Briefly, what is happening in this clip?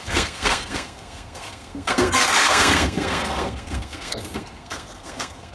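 Ceiling demolition debris and loose insulation being shovelled into a plastic bag and bin.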